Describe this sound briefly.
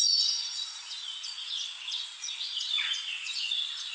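Songbirds chirping and trilling, faint.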